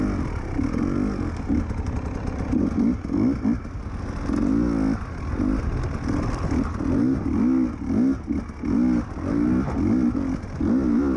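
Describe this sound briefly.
Off-road enduro motorcycle engine being ridden hard, its pitch rising and falling over and over as the rider opens and closes the throttle.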